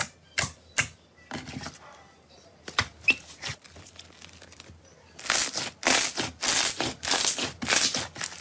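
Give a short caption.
Slime being pressed, squeezed and stretched by hand, giving off rapid sharp pops and clicks.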